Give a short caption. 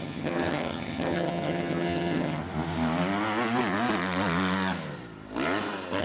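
Motocross bike engine revving hard on a dirt track, its pitch climbing and dropping again and again as the rider opens and closes the throttle and shifts.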